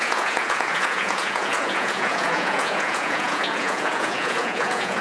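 Audience applauding steadily: many hands clapping together in a dense patter.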